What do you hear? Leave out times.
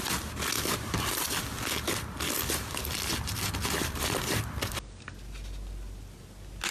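Hands squeezing, poking and kneading slime, giving dense runs of sticky crackles and small pops. The sound comes in several segments that change abruptly as different slimes are played with.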